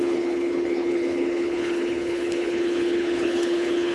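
Steady machine hum with one constant low tone, plus a few faint ticks.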